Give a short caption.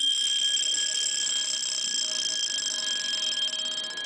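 Pre-1920 Zenith mechanical alarm watch going off.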